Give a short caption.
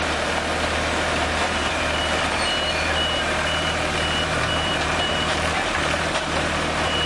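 Engine of an SRS Finlay BSM 412 mobile strapping machine running steadily. A high beeping comes and goes over it at times.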